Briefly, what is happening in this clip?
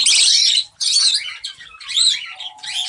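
Finches chirping busily, with many short high calls overlapping almost without pause and a few lower whistled notes among them.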